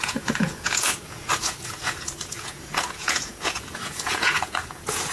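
Small cardboard cosmetics box being opened by hand and an eyeshadow primer tube slid out: faint scattered crinkles, taps and scrapes, with a sharper crackle about half a second in.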